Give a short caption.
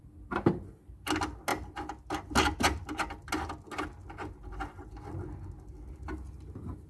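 Irregular small metallic clicks and taps of a cable lug, washer and nut being fitted onto a distribution busbar bolt and tightened.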